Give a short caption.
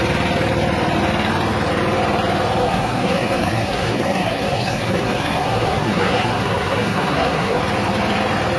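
Small engine driving a cassava grinding machine, running steadily.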